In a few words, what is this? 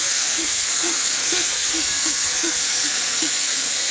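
woman's voice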